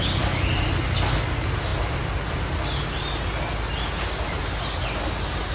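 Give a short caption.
Open-air ambience.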